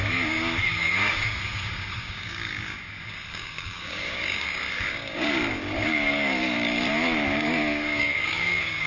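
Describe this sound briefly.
Motocross dirt bike engine, heard from a camera mounted on the bike, revving hard and falling off again and again as the rider accelerates, shifts and brakes around the track.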